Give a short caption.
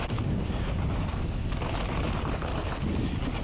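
Mountain bike descending a rough trail: steady wind rush over the microphone with a low rumble from the tyres on dirt and rocks, and a constant clatter of knocks and rattles from the bike.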